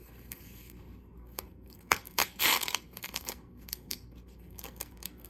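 White wrapping crinkling and rustling as a long wrapped bundle is handled and unrolled by hand, with scattered crackles and one louder burst of crinkling about two seconds in.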